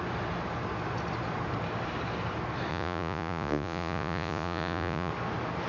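Shop air compressor running with a steady hum, its enclosure left open so it is much louder than normal. One sharp knock about three and a half seconds in.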